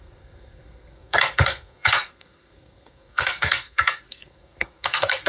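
Calculator keys pressed in short runs of sharp clicks, with a quicker run near the end, as a column of income figures is added up to a total.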